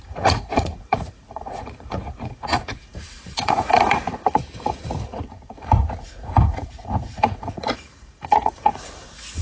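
Irregular small clicks, scrapes and a few sharper knocks of a screwdriver driving an electrical outlet's two mounting screws into its wall box.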